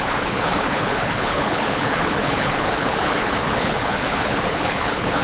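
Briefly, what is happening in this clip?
Steady gentle rain, an even hiss with faint scattered drop ticks.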